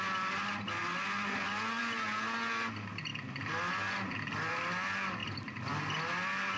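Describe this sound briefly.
Volkswagen Polo 16V stock car's 1.4-litre four-cylinder engine running hard, heard from inside the stripped cabin. Its pitch rises and falls over and over as the driver accelerates and lifts off, with short dips where the throttle closes or a gear changes.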